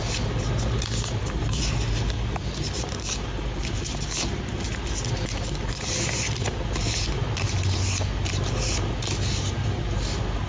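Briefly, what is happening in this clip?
Sheet of paper being folded and creased by hand: faint, irregular crisp rustles and crackles, many short ones in a row.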